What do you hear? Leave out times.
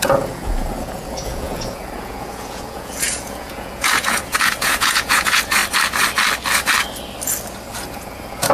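Coarse salt sprinkled over a raw elk steak on a wooden cutting board.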